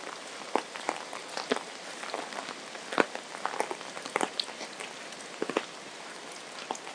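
Heavy tropical rain falling steadily, with irregular sharp taps scattered through it, several a second at times.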